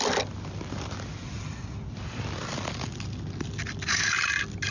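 Die-cast toy cars scraping and clattering against each other and a plastic tub as one is picked out, a short loud burst just after the start. Near the end, a few short crunches of snow as a toy car is pressed down into it.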